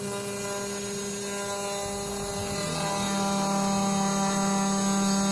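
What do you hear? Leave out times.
CNC router spindle running a wide milling cutter across an aluminium plate: a steady machining whine with cutting noise.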